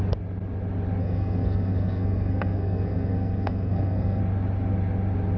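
Steady low machine hum, with three sharp clicks over it: a loud one just after the start, then two fainter ones about a second apart near the middle.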